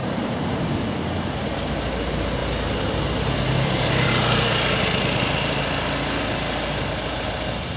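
Road traffic noise: engines running steadily, with one vehicle passing close so that the sound swells to its loudest about three and a half to four and a half seconds in and then eases off.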